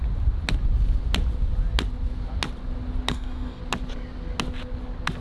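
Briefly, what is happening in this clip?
A flat rock hammering a tent stake into sand.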